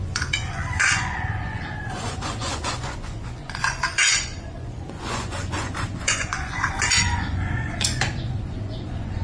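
Knife clinking and scraping against a ceramic plate while cutting through a soft cake: a handful of sharp clinks, the loudest about three and a half seconds in.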